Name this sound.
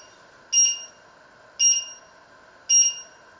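hob control beep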